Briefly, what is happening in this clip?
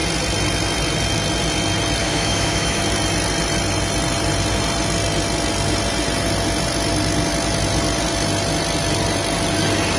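CO2 laser cutting machine running a cut: a steady mechanical hum and whir from its fans, air assist and gantry motors, with a low throb that pulses evenly.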